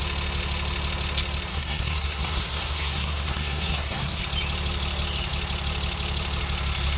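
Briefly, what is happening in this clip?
Racing Dynamics K30.4 conversion of a BMW E36 325i, a 3040 cc bored-and-stroked straight-six with high-duration cams, chipped ECU and sports exhaust, idling steadily, heard close up at the twin tailpipes.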